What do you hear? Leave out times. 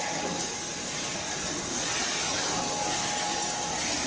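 Palm oil screw press and its fibre conveyor running.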